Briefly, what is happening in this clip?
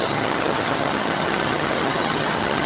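The Bhagirathi river rushing over rocks in a steady, unbroken roar of white water.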